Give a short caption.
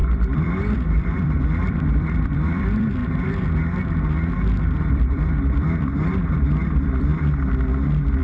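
Polaris snowmobile engine running under way, its revs rising and falling, heard close up from the front of the sled.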